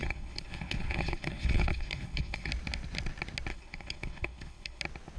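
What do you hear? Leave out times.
Skiing downhill in snow, heard through an action camera.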